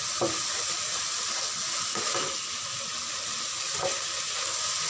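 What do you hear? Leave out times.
Chicken strips, onion and green pepper sizzling in a frying pan, with a steady hiss.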